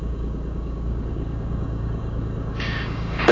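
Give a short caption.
Beechcraft Bonanza's piston engine heard from the cockpit, running steadily at low power as the plane taxis after landing.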